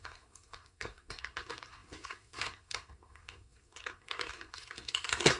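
Clear plastic coin-album pocket sheets, holding encapsulated coins, crinkling and clicking as they are handled and turned in a ring binder. A run of small irregular crackles that grows denser about four seconds in, with one sharp click near the end.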